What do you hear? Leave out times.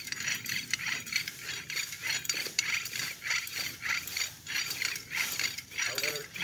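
A hand-operated ratcheting jack being worked at a car's rear wheel.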